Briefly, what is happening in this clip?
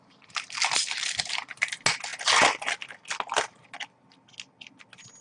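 Foil wrapper of a Topps Chrome trading-card pack being torn open and crinkled.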